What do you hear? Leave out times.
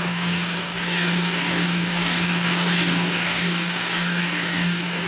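Chunks of meat sizzling in a hot metal pot over a high gas flame.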